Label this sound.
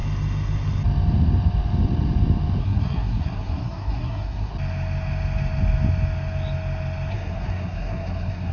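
tractor engine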